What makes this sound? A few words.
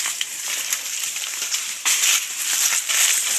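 footsteps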